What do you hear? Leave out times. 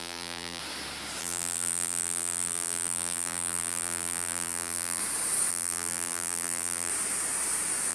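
A motor yacht's engines running underway: a steady low hum under the rush of its churning wake water.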